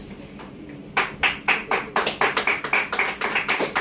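A small group of people clapping, starting about a second in, with sharp, even claps at about five a second.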